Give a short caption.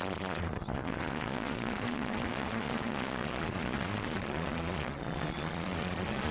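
DJI Phantom 2 quadcopter's four motors and propellers humming loudly as it hovers, heard through the GoPro slung beneath it, with wind on the microphone.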